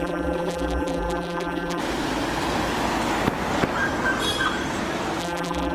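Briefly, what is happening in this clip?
Support vehicles, an ambulance and Fiat vans, driving slowly past at low speed with their engines running.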